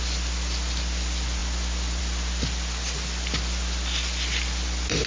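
A few isolated small clicks of metal parts and a pick being handled against a Zenith-Stromberg CD-175 carburetor body during disassembly, then a quick cluster of clicks near the end, over a steady low hum.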